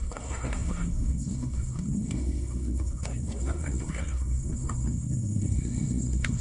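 Stand-up paddleboard being paddled: the paddle blade dipping and pulling through the water, with scattered small splashes and knocks over a steady low rumble.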